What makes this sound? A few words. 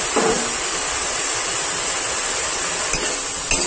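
cooking greens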